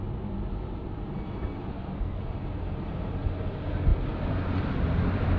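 Diesel engine of a Mitsubishi Fuso tanker truck running as it drives slowly through deep mud, growing louder as it comes up and passes close by.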